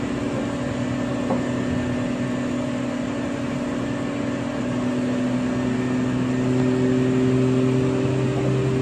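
Miele Professional PW 6065 Vario commercial washing machine in its 60 °C main wash, humming steadily as the drum tumbles the sudsy load. About five and a half seconds in, the hum changes pitch and grows a little louder as the drum starts turning again after a pause.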